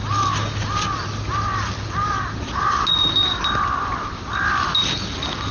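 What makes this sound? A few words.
bird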